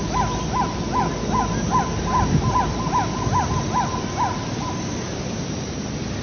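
A bird calling a steady series of short, evenly spaced notes, about two and a half a second, that stops about four seconds in. A faint steady high hum and low wind rumble lie underneath.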